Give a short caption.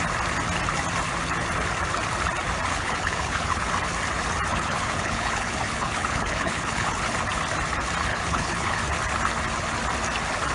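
Water jet from a squirrel-statue pond fountain splashing steadily onto the pond surface.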